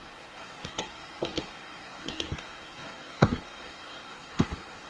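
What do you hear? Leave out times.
Computer mouse and keyboard clicking: faint, scattered, irregular single and double clicks over quiet room noise.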